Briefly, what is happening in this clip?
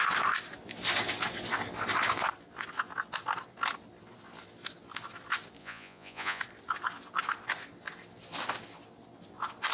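Scissors cutting through chart paper.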